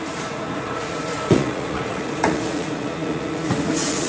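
Corn-puff extruder running with a steady hum, with a few knocks from a plastic bucket being handled. Near the end comes the hiss of dry corn meal being poured into the hopper.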